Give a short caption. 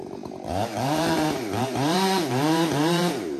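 Two-stroke chainsaw held at full throttle under load through a long cut, its pitch dipping slightly as it bites.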